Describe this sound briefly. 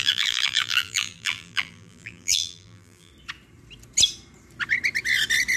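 Caged songbird, kept as a kecial kombo, singing in clusters of sharp, high chirps and quick trills.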